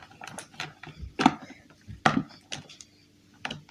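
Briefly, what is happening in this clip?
Hard plastic toy dollhouse pieces clicking and clattering as they are handled and snapped together, a string of irregular clicks and knocks broken by short pauses.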